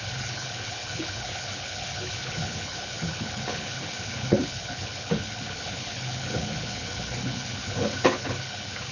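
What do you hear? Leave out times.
Meat frying in oil in a pot on a gas stove: a steady sizzling hiss, with a few light knocks of utensils or containers scattered through.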